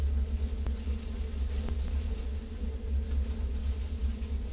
Vyžuonų sen., Lithuania, in the well
in old reclamation well